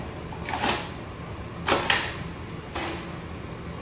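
Gloved hands handling paper and packaging on a sterile back table: three short rustles about a second apart, over a steady low hum.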